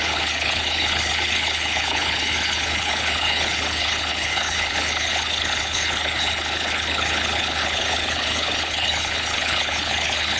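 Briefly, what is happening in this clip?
Truck-mounted borewell drilling rig running steadily: the air-driven down-the-hole hammer pounds rapidly at the bottom of the bore under the constant low drone of the rig's engine and compressor. Compressed air blasts water and rock cuttings out of the hole, the sign that the bore has struck groundwater.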